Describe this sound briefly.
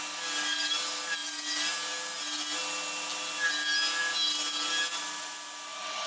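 Table saw motor spinning up and running while it rips strips of oak flooring, the cuts coming as repeated surges.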